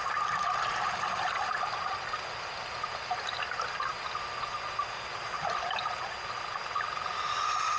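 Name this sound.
air bubbles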